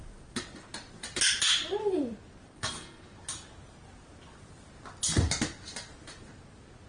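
Stainless steel dog bowl clinking and knocking on a tiled floor as an Australian shepherd steps on and paws at it. The loudest knocks come about a second in, and a cluster comes about five seconds in. A short rising-then-falling voice sounds about one and a half seconds in.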